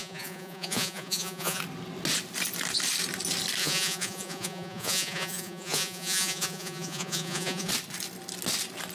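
Claw end of a steel hammer striking a panel of laminated impact-rated window glass, about eight sharp blows with crunching and crackling of the cracked glass between them. The glass is crazed all over but holds together in its frame.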